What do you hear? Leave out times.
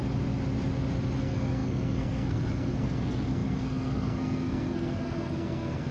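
Inside a 2005/06 Nova LFS city bus under way: the steady hum of its engine and drivetrain over road noise.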